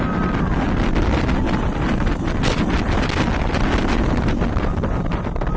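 Wind buffeting the microphone on the back row of a B&M hyper coaster train at speed, over the low rumble of the train running on its steel track. A thin, steady high tone sounds briefly near the start and again near the end.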